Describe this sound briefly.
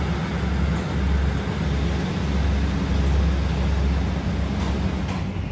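Diesel railcar train pulling out, its engine running with a steady low rumble over the noise of the wheels on the rails.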